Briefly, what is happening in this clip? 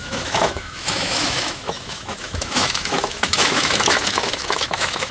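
Dry branches and dead leaves rustling and crackling as they are handled and heaped into a pile, with irregular crunches and snaps.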